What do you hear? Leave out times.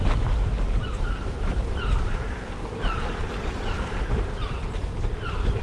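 Bicycle ridden over block paving: a steady rumble of wind on the microphone and tyres on the paving stones.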